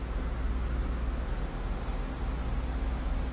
Ruifang Station, 瑞芳區, New Taipei City - In the train station platform
In the train station platform, Traveling by train, Train arrival platform
Sony PCM D50+ Soundman OKM II
5 June 2012, ~18:00